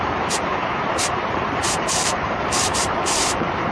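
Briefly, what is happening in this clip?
Heavy rain pouring steadily and splashing into standing water on flooded pavement.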